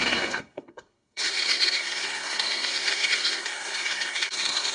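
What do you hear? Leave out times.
Cordless drill running and boring through flat metal bar stock: a steady motor whine with the bit grinding through the metal.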